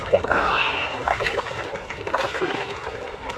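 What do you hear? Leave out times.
Sea water splashing and lapping close to the microphone as a swimmer moves in the water, in irregular small splashes.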